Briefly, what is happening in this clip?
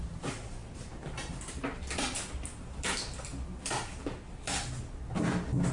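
Irregular taps, clicks and scrapes of cardboard hockey card boxes being handled and set down, some onto a glass shelf.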